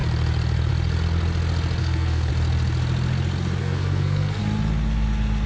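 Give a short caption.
John Deere tractor's diesel engine running steadily while it pulls a tilling implement through soil.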